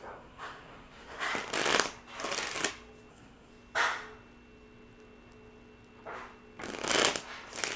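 A deck of tarot cards being shuffled by hand in irregular bursts, loudest about one and a half seconds in and again near the end, over a faint steady hum.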